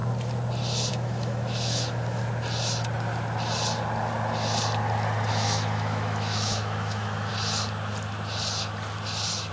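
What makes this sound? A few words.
insect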